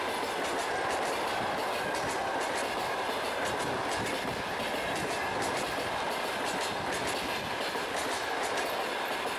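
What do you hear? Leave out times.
EP1M electric locomotive and its long train of passenger coaches passing at speed.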